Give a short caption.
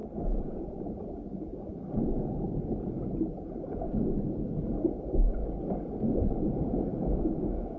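Muffled underwater water noise heard through a GoPro camera's waterproof housing hanging on a fishing line, a dull rumble and sloshing with irregular low knocks.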